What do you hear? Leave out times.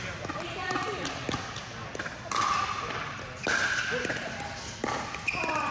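Pickleball rally: paddles striking the hollow plastic ball and the ball bouncing on the court, a string of sharp pops at an irregular pace, with voices talking in between.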